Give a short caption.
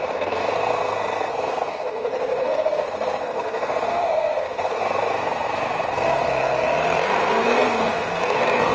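Motorcycle engine accelerating through the gears while riding, its pitch rising and dropping back again and again, over steady road noise.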